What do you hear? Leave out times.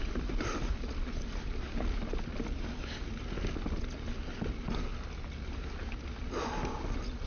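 Niner Jet 9 RDO mountain bike riding dirt singletrack: steady tyre rolling noise and a low rumble, with scattered sharp knocks and rattles from bumps.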